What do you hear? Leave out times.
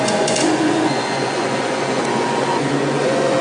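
Flashforge Dreamer 3D printer printing. Its stepper motors sing in short steady tones that jump from pitch to pitch as the print head moves, over a steady hiss.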